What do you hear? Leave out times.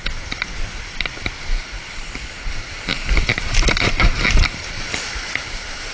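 Footsteps on the concrete and stone of a harbor breakwall, over wind buffeting the microphone and lake water washing against the rocks.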